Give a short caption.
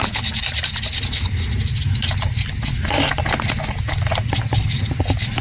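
Small brush scrubbing and dabbing powdered pastel onto the metal boiler of an HO brass model steam locomotive, a soft scratchy rubbing with a few sharp clicks along the way, over a low steady hum.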